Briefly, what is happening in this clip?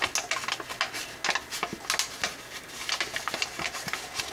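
Thin gold foil paper crinkling and rustling under the fingers as it is folded and creased into an origami star, with many crisp crackles in quick, irregular succession.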